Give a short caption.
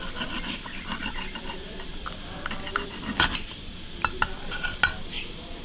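Oyster shells being scrubbed and rubbed together: steady rasping scrapes broken by frequent sharp clicks of shell on shell, with a few louder strokes.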